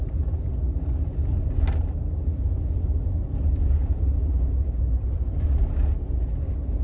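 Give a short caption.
Steady low road and engine rumble inside the cabin of a double-decker highway bus cruising on an expressway.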